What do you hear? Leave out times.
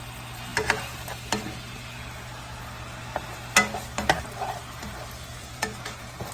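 Strips of steak sizzling in seasoned sauce in a frying pan, with a steady hiss. A spatula stirs the meat and knocks and scrapes against the pan a handful of times.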